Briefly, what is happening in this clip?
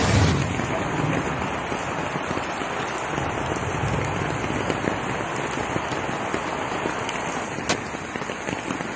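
Steady rushing of a brown floodwater torrent pouring down a street, mixed with falling rain.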